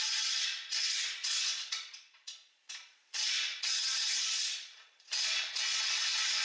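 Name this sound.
air wrench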